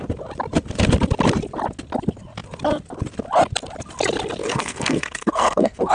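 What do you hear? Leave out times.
Hens jostling in the straw of a wooden nesting box: scuffling, scratching and knocks against the wooden walls, with low hen murmurs.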